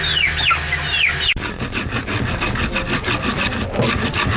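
A chicken peeping in short, high chirps that fall in pitch, then, after about a second and a half, a stone pestle grinding spice paste in a stone mortar (cobek) with a fast, continuous scraping rub.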